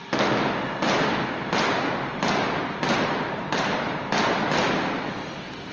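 Indoor arena pyrotechnics firing: eight sharp blasts in quick succession, about one every two-thirds of a second, the last two closer together. Each blast trails off in the arena's echo.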